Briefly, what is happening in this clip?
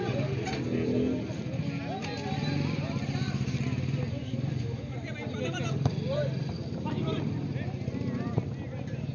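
Footballers shouting and calling to each other across the pitch.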